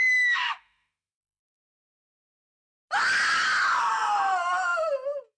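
Two high-pitched human screams with dead silence between them: a short held one that cuts off sharply, then a longer one that falls steadily in pitch.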